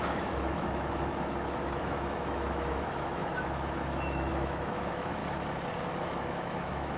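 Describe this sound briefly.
Diesel engine of a semi tractor pulling a dump trailer running steadily at idle.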